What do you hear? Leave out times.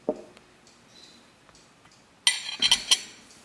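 Table knife scraping and clinking lightly against a ceramic plate while spreading jam on a waffle.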